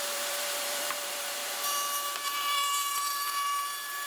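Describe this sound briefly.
Table-mounted router running with a steady high whine as a pine board is fed along the fence past the bit. The cutting noise shifts several times over the passes.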